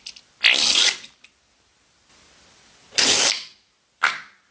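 Slime and trapped air sputtering out of the rubber necks of slime-filled balloons as they are squeezed into a bowl of slime, in three short bursts: one about a second in, one about three seconds in, and a sharper one just after four seconds.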